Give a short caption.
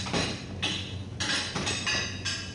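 Woven plastic sack rustling and crinkling as it is gripped and tied, in a quick run of short sharp rustles.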